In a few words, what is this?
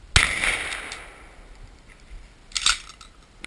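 shotgun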